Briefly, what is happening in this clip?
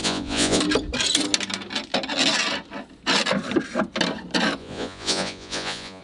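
Rubbing, scraping and light knocks of gear being handled on a boat deck, among fishing rods and a sling spear, with camera handling noise.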